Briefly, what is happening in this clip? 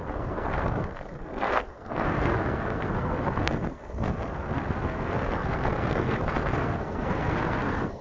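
Loud wind buffeting on the microphone of a camera moving fast downhill on a narrow paved lane, over a low rumble from the road.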